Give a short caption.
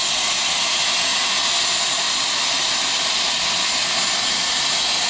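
Dyson Airwrap hair styler with its round brush attachment blowing hot air steadily. The airflow is an even, high-pitched rush that does not change.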